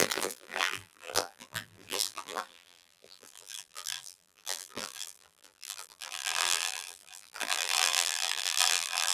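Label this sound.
bird seed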